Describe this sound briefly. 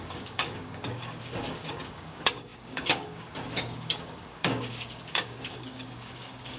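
A steel bar clanking and scraping against red-hot scrap metal and the inside of a 205-litre steel drum furnace, prodding the glowing lump: irregular knocks.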